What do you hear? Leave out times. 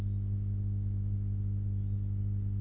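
Steady low electrical mains hum with a ladder of overtones, picked up on the recording.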